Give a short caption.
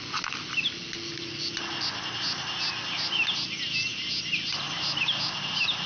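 Forest ambience of birds chirping and insects calling steadily.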